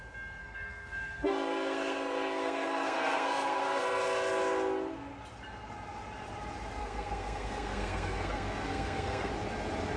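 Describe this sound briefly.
Horn of a CN GE ET44AC diesel-electric locomotive finishing a grade-crossing pattern.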